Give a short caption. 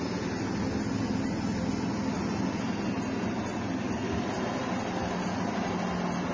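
Small single-cylinder petrol engine running steadily, driving a stainless-steel soybean cracker and hull separator.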